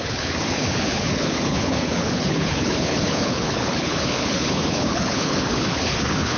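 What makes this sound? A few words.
ocean surf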